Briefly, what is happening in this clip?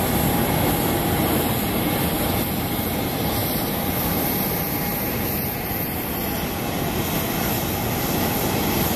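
Steady jet-turbine engine noise with a faint constant whine, running evenly without rising or falling.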